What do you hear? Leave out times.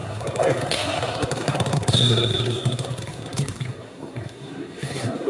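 Woven sepak takraw ball being kicked and bouncing on the hard sports-hall floor, a scatter of sharp knocks, with players' voices calling out, all echoing in the large hall.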